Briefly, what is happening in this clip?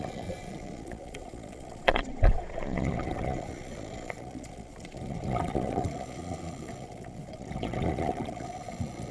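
Underwater scuba breathing through a regulator.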